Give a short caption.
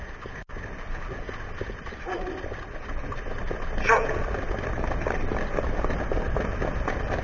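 Steady wind rumble on the microphone of a camera riding on a trotting sulky at racing speed.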